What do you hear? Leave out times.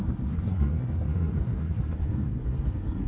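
Steady low road rumble of a car driving along a city street, heard from the moving car.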